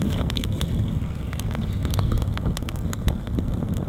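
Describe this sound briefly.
Wood campfire crackling, with many sharp pops and snaps scattered irregularly over a low steady rush.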